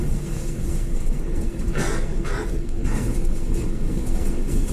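Cabin noise of a LAZ E301D1 articulated electric trolleybus on the move: a steady low rumble with a steady hum from the electric drive, and three short hissing noises about two to three seconds in.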